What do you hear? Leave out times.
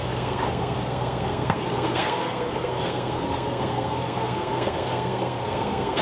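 Steady hum of kitchen ventilation in a commercial kitchen, with scattered light clicks and clatter of utensils.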